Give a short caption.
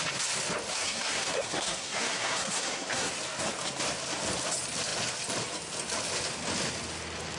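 Drag racing car's engine running hard, its pitch rising and falling several times.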